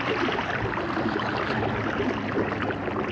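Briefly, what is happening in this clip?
Kayak paddle strokes on calm river water: the blades dip and drip and splash in an uneven patter.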